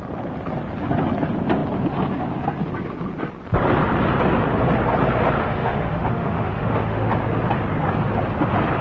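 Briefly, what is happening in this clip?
An early open motor car's engine rattling along, heard on a worn early-1930s sound-film track with heavy crackle and hiss.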